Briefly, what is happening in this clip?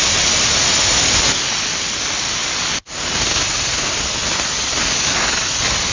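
Steady spraying hiss in several stretches, broken by two brief gaps.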